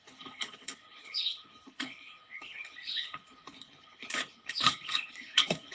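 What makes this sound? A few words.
bird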